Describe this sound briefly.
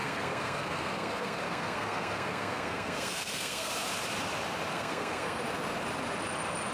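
Diesel bus on a Mercedes-Benz OF-1722M chassis running at low speed as it pulls up to a platform, under the steady din of a busy bus terminal.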